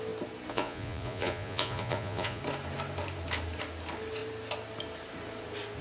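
Irregular light clicks and taps of small hand tools against the plastic flash-head parts of a camera flash during bench repair, over a steady low hum.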